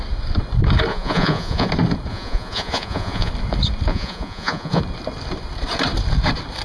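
Plastic headlamp housing of a 2008 Ford Focus knocking and clicking as it is wiggled and pressed back into its mounting clips. There is a cluster of knocks about half a second in, then several single sharp clicks.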